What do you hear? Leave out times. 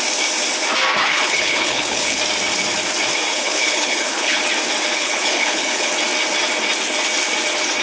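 A metal lathe running with a clutch flywheel spinning in it while sandpaper is held against the flywheel's friction face, giving a steady scraping hiss over the machine's hum. The sanding smooths the worn clutch contact face so that it no longer causes clutch slip and dragging.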